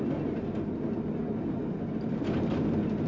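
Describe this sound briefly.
Vintage Manx Electric Railway electric tramcar running along the track, heard from the motorman's platform: a steady rumble of wheels on rail with irregular clicks and rattles over the joints.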